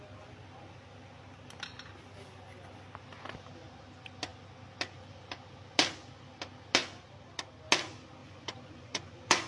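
Small hammer tapping the metal crimp tabs of a car radiator's header down over its plastic tank, re-closing the seam on fresh sealant. A few light taps at first, then a run of sharp metallic strikes about two a second from about halfway, some much louder than others.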